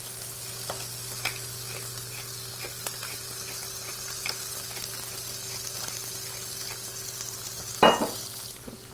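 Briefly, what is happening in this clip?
Lamb knuckles sizzling steadily as they brown in an oiled pan, with faint ticks from a pepper grinder being twisted over them.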